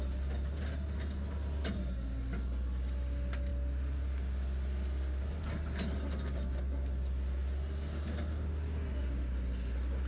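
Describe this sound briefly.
Diesel engine and hydraulics of a tracked excavator heard from inside its cab, a loud steady low drone that changes pitch a few times as the machine works, with a few sharp knocks now and then.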